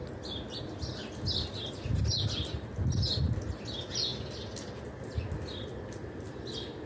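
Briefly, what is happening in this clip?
A flock of small birds perched in trees, chirping.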